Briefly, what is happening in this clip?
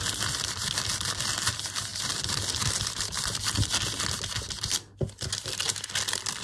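Hands rubbing and pressing thin paper down onto an inked gel printing plate, a continuous crinkling paper rustle.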